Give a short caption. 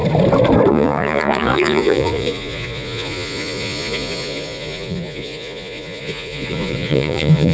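Scuba diver breathing through a regulator underwater: slow cycles of inhaled hiss and gurgling exhaled bubbles.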